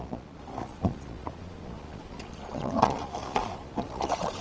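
A hooked bass splashing and thrashing at the water's surface beside the boat as it is played in. There are a few sharp clicks, one at the start and one about a second in, and the splashing is loudest about three seconds in.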